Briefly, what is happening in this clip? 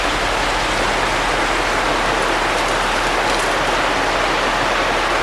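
Steady, even rushing noise with a faint low hum underneath.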